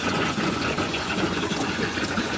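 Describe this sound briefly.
Water splashing and trickling steadily into an aquaponics fish tank.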